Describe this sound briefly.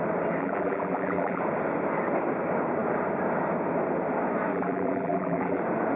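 Diesel railcar running along the track, heard from inside the passenger cabin: a steady rumble of engine and wheels on rail.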